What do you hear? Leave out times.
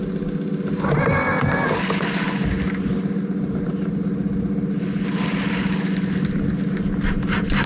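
Bow-mounted electric trolling motor humming steadily.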